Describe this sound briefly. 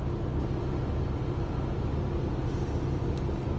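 City bus engine and road noise heard from inside the passenger cabin as a steady low rumble.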